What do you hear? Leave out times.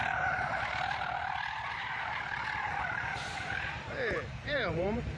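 Car tires squealing almost without a break as a Ford sedan spins donuts, the squeal wavering up and down in pitch over a low rumble.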